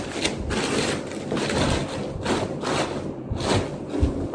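Plastic wrapping crinkling and rustling in irregular bursts as an amplifier is pulled out of it by hand.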